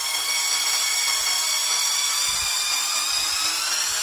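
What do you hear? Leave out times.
Electric motor and gear drivetrain of a Wltoys 104311 1/10 RC crawler whining as the wheels are spun up off the ground.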